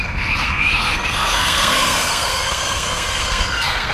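Brushless motor and drivetrain of an Arrma Kraton 6S BLX 1/8-scale RC monster truck whining at full throttle on a top-speed run. The whine grows louder toward the middle, then fades and cuts off shortly before the end.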